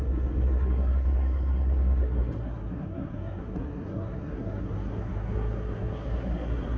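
Steady low rumble of a vehicle driving on asphalt, heard from inside the cab: engine and road noise. It eases a little about two and a half seconds in.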